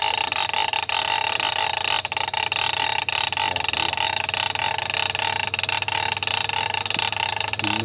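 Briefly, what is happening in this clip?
Spinning fishing reel being cranked to wind in line: a steady whirring with rapid fine clicking that starts suddenly and keeps going.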